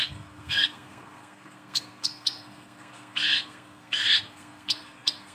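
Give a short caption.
Male brown-throated sunbird (wiceh, kolibri kelapa) calling while held in the hand.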